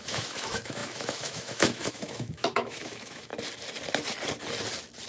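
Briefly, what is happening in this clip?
Thin plastic shipping bag crinkling and rustling as it is cut open with scissors and pulled off a shoebox, with scattered sharp crackles.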